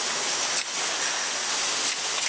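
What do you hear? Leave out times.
Bottling-line machinery running: a steady hiss of conveyors and filling machines.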